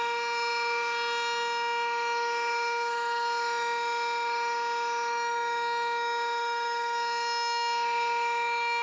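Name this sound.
siren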